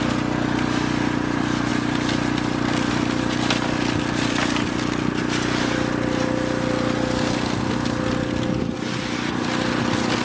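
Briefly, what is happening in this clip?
A drywasher running steadily, its engine-driven blower giving a constant hum, while dry gravel is poured from buckets onto its shaking wire classifier screen.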